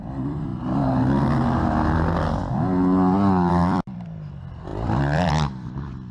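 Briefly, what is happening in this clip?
Motocross dirt bikes revving hard, their engine pitch rising and falling as riders pass, growing louder and fading again several times. The sound breaks off abruptly a few times where clips are joined.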